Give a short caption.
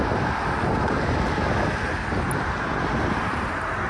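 Road traffic noise and wind on the microphone, heard from a moving bicycle.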